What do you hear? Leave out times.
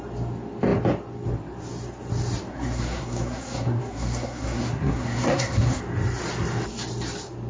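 Hands mixing grated cassava in a steel bowl, a faint rustling, with two short knocks.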